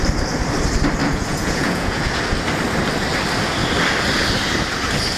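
Go-kart running on the track: a loud, steady rumbling rattle, with a brief high squeal near the end.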